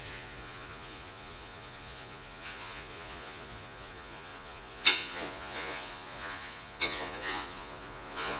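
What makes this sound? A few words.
spoon stirring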